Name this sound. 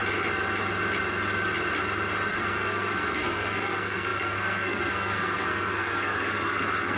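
wire wheel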